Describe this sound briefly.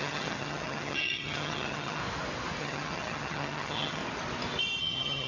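Busy street traffic with motor vehicles running and horns sounding.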